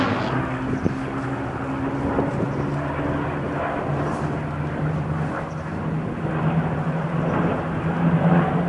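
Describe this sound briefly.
The piston engines of a formation of four Supermarine Spitfires (Rolls-Royce Merlins) droning overhead.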